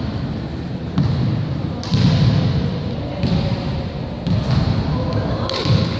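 Basketball bouncing on a hardwood gym floor with a bounce about every second, among players' and spectators' voices, all echoing in a large hall.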